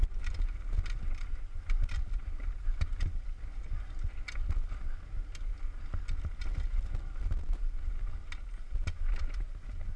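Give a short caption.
Mountain bike descending a rough, rocky singletrack, heard from a helmet camera: wind buffets the microphone with a constant low rumble, over which the tyres, chain and frame rattle and knock on the rocks.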